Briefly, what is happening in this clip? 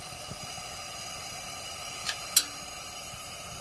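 Camping lantern burning.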